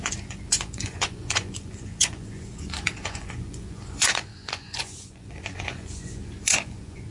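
Hard plastic toy packaging being handled and pried open: scattered small clicks and snaps, with two much louder snaps about three and a half and six and a half seconds in.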